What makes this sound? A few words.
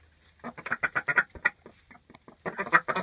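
duck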